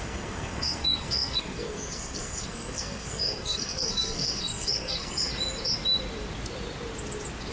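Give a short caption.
Garden birdsong.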